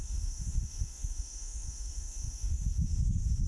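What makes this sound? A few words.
rooster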